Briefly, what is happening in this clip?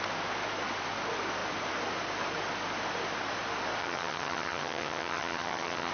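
Shallow mountain river rushing and splashing over and between boulders, a steady, even whitewater sound.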